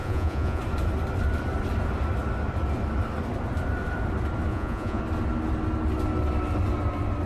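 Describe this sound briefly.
Dennis Trident double-decker bus under way, heard from inside the lower deck: the Cummins ISCe diesel engine runs with a low drone while the axle whines with a high steady note that drifts a little in pitch.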